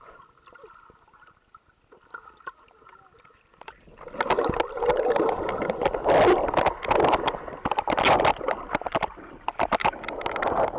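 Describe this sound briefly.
Water sloshing and gurgling against an action camera held in the water, heard through its microphone.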